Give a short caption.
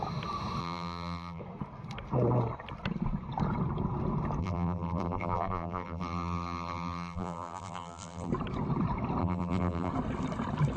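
Scuba regulator breathing underwater.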